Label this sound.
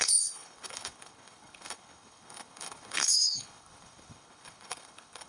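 air rifle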